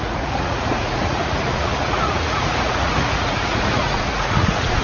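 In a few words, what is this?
ocean waves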